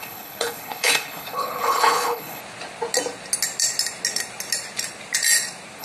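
Metal cutlery clinking and tapping against a ceramic bowl and mug: a few separate clinks, one loud one about a second in, then a quick run of light taps and clinks a couple of seconds later.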